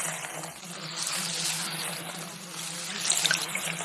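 Steady rushing, water-like noise over a low steady hum: the masking background track of a subliminal audio, with a few faint ticks near the end.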